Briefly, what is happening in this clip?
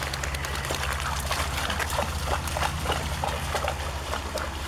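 Dog splashing as she wades and paws through shallow river water, a string of short splashes over a steady low rumble.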